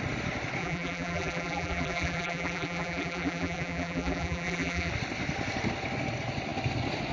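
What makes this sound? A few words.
motor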